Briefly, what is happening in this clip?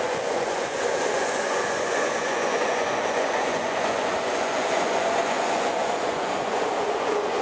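Tobu 30000 series electric train pulling out of an underground station. Its motor whine rises in pitch as it accelerates.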